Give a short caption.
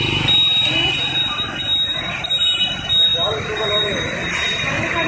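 People talking over the engines of idling motorbikes and cars.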